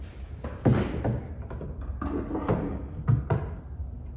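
A few wooden knocks and short scraping strokes as a wooden keel strip is handled and worked by hand on the dinghy's hull. There are four or five separate strokes, the loudest about a second in.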